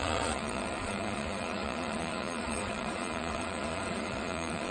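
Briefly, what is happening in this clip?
Small metal lathe running, turning a brass part.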